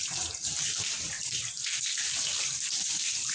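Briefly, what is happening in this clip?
Water running from a garden hose and splashing as the strainer and filter bag of a soy milk grinding machine are rinsed clean by hand, with a few light knocks of the parts.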